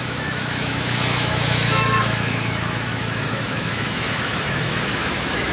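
Steady road traffic noise with a low rumble, swelling briefly about one to two seconds in as a vehicle passes, then settling.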